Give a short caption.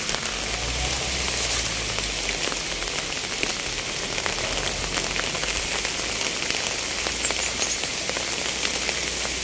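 Steady rain falling on a surface, a dense patter of drops.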